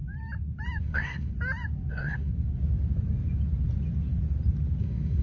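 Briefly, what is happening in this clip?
A baby macaque calling.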